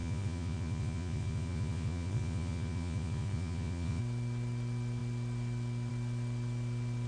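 Steady electrical hum on an old film soundtrack: a low buzz with fainter, higher steady tones above it, and no other sound.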